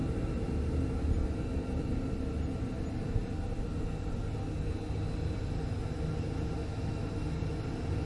Ambient Droning
Here is a captured sound of a boiler in a neutral state and turning on, near the end of the clip.
I personally used this for the background ambience of a spaceship.
Enjoy
artificial, sci-fi